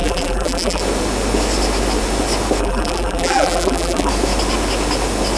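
Felt-tip permanent marker writing on paper: faint, scratchy pen strokes with small ticks, and one brief louder note a little before three and a half seconds in.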